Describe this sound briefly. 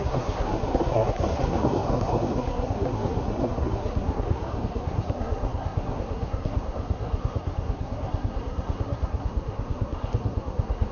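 Royal Enfield Meteor 350's single-cylinder engine running with a steady rapid thump.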